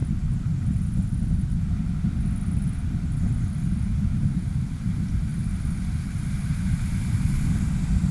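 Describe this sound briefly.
Airflow buffeting a harness-mounted action camera's microphone in flight under a tandem paraglider: a steady low rumble.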